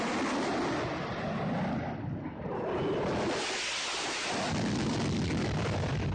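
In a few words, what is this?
jet engine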